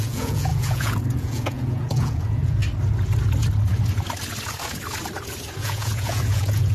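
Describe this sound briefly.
A soaked sand-cement chunk being handled in a tub of water: water sloshing and dripping.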